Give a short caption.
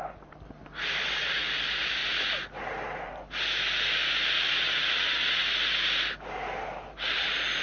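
Air hissing through a Blaze Bridge rebuildable vape tank on long direct-lung draws.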